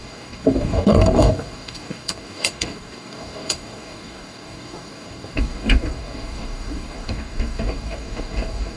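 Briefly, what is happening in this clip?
Scattered metal knocks and clinks as a heated aluminium motorcycle engine case half is handled and set down on a workbench.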